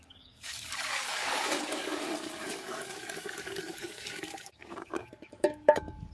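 Water poured from a plastic bucket into a three-legged cast-iron pot, a steady splashing rush lasting about four seconds. Near the end come a few sharp clanks with a short metallic ring.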